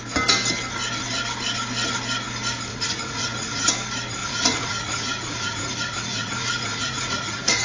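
Wire whisk stirring a thickening white sauce in a stainless steel saucepan, the wires scraping and ticking against the pan, with a couple of sharper clinks about three and a half seconds in and near the end, over a steady low hum.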